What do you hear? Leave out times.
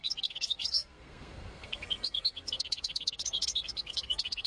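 A caged wild-caught European goldfinch singing: rapid, high twittering phrases with fast trills, in bursts broken by short pauses.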